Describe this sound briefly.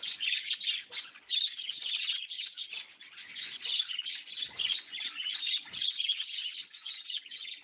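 A flock of budgerigars chattering and chirping all at once, a continuous dense warble of many birds.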